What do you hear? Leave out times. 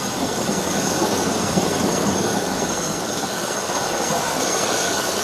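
CH-47D Chinook tandem-rotor helicopter heard from on top of its fuselage: loud, steady rotor and turbine noise with a steady high-pitched whine over it.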